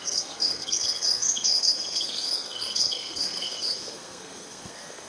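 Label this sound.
bird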